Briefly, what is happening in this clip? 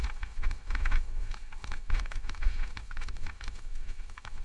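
Rattling and clicking of a bicycle and its mounted camera jolting over a snowy trail.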